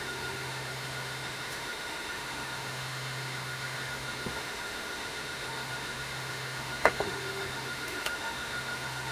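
Steady workshop hum and hiss, with one sharp metallic click about three-quarters of the way through and a couple of lighter clicks after it, as a steel caliper is handled at the workbench.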